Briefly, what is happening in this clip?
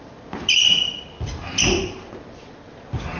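Rubber-soled sneakers squeaking and feet stamping on a smooth studio floor during fast tai chi footwork.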